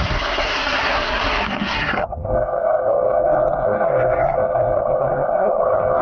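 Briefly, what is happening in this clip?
Pool water sloshing and splashing right at a waterproof action camera's microphone.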